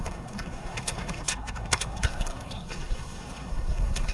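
A socket wrench on an extension clicking and clinking as M8 bolts are run in loosely through a skid plate into the frame cross member, in irregular sharp clicks.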